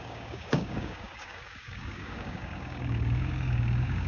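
Engines of the semi truck and the truck-mounted forklift running, with a sharp click about a second in. The engine sound grows louder and steadier about three seconds in.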